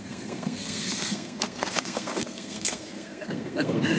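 Car cabin noise with the engine running as the car moves off slowly, with a few faint clicks and knocks.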